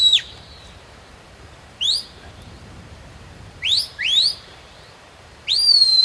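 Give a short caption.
Shepherd's whistle commands to a working sheepdog: a long whistle that rises, holds and drops, a short rising note, two quick rising notes.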